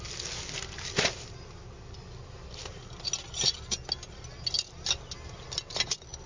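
Cloth towels rustling and steel knife blades clinking and ticking against each other and a plastic basket as wrapped kitchen knives are handled, with a scattering of short, sharp clicks.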